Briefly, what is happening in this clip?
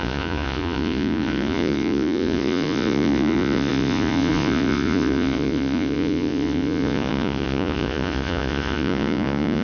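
Two-stroke dirt bike engine racing along, its pitch rising and falling over and over as the throttle is worked and gears are changed, over a steady rush of wind and tyre noise.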